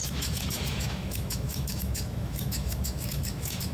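Eight-and-a-half-inch straight grooming shears snipping through a Goldendoodle's thick curly coat: a rapid run of faint, crisp snips, several a second, broken by a couple of short pauses.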